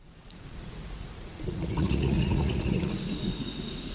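Underwater ambience: a low, even noise of moving water and bubbling fades in and grows louder, with one sharp click about half a second in and a few faint ticks.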